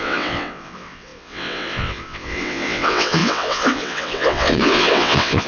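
Hooked bass thrashing and splashing at the water's surface beside the boat, the splashing starting after about a second and a half and loudest near the end.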